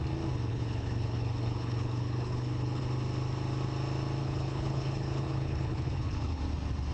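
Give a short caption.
Aprilia Tuono V4 1100 RR's V4 engine heard from onboard, running at a steady low pace.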